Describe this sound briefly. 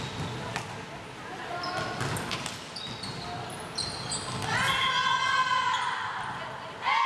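Indoor volleyball rally in a hall: scattered sharp ball hits and shoe squeaks.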